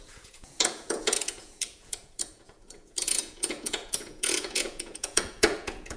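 Socket ratchet clicking in quick runs, with metal clinks of the socket, as a spark plug is worked loose on a Tecumseh VLV55 mower engine.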